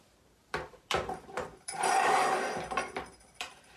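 Handling noise of a Samick children's metal-bar xylophone in its pink plastic case as it is turned around and set down on a wooden table: a few sharp knocks, then a louder clatter with brief metallic ringing from the bars about one and a half seconds in, and one more knock near the end.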